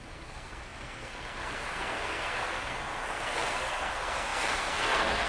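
A small wave breaks and washes up the sand of a calm beach. The hiss swells over a few seconds, is loudest about four and a half seconds in, then eases off.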